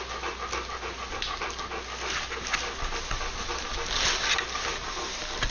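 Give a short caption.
A dog panting softly, with a few light clicks.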